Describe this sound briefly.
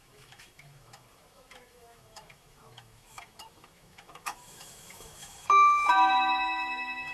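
Emil Schmeckenbecher weight-driven wall clock ticking faintly.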